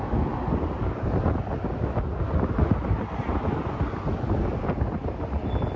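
Strong air blast from a large evaporative air cooler's fan buffeting the microphone: a steady rushing with heavy low rumble.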